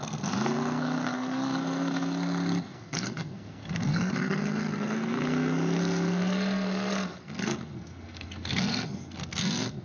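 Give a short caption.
Mud truck's engine revving hard while driving through a mud bog.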